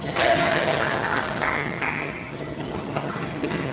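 Sneakers squeaking on a gym court several times in quick succession, over steady echoing crowd noise in the hall.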